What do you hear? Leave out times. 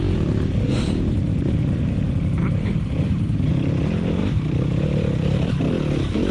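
Dirt bike engine revving up and down as it climbs a rocky, rutted trail and passes close, over idling quad engines, with occasional clatter of stones under the wheels.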